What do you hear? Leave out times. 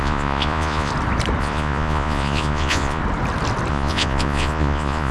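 Water lapping and trickling along a kayak's hull as it is paddled through calm water, with scattered faint drips and ticks, over a steady low rumble.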